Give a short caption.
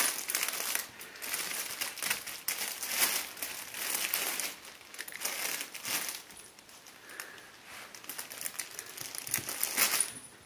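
A crinkly cat play tunnel rustling and crackling in irregular bursts as a kitten and a cat scramble in and around it.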